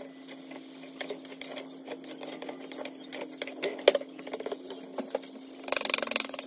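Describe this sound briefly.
Kitchen clatter while chapatis are made at a gas hob: irregular light knocks, taps and clicks of utensils, with a few louder clattering bursts scattered through, over a faint steady hum.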